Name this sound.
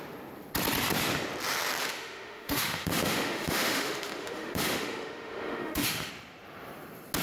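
fireworks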